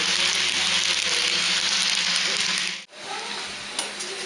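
HO scale model freight train rolling past, its wheels on the track making a steady hiss and clatter with a low hum under it. The sound cuts off abruptly about three seconds in, leaving quieter room sound with a couple of clicks near the end.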